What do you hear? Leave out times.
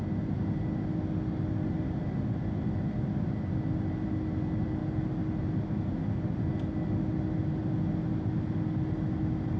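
Cabin sound of a Boeing 767-300ER climbing after takeoff, heard from a seat over the wing: its General Electric CF6-80C2 turbofans give a steady deep roar with a low hum and a thin high whine.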